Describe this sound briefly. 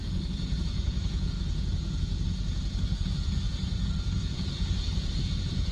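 CH-47 Chinook tandem-rotor helicopter running on the ground with its rotors turning: a steady low rumble with a rapid flutter.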